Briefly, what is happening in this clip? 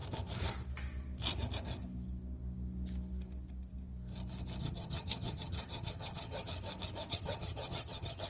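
Flat hand file rasping across the steel tip of a flathead screwdriver clamped in a vise, in quick, even back-and-forth strokes with a shrill metallic ring on each stroke.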